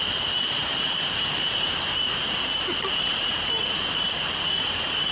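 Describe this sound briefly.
Insects trilling: one continuous high-pitched note, held steady over faint background noise. It starts and stops abruptly.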